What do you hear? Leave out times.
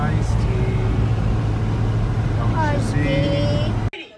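Inside a moving car on a wet road: a steady low hum and tyre noise, with short bursts of voices now and then.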